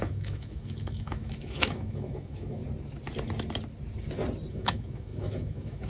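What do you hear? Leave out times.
Cockatiel bathing in a shallow plastic dish of water, making quiet, irregular small splashes and patters.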